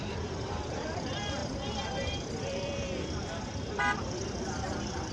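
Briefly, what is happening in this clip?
Busy road-junction traffic and crowd noise, with vehicles running and people talking.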